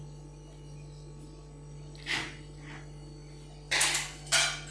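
Ripe tomato rubbed across a flat stainless-steel hand grater, its flesh being grated off the skin: one short rasp a little past two seconds in, then repeated rasping strokes from about four seconds in.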